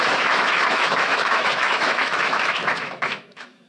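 Audience applauding: dense clapping that thins out about three seconds in to a few last scattered claps and stops.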